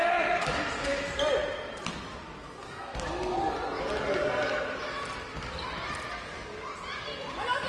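A handball bouncing on a sports-hall floor several times, the dull impacts echoing in the large hall, under shouting and calling voices.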